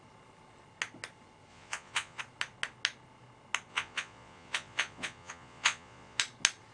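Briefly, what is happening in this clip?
A metal tool drawn again and again across the stiff bristles of a paint-loaded brush, flicking spatters of thinned acrylic paint.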